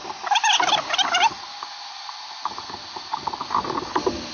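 Heat gun running with a steady hiss while a screwdriver stirs melted HDPE into a crack in a polyethylene kayak hull. Two loud runs of high squeaking come between about half a second and one and a half seconds in, and softer scraping ticks follow near the end.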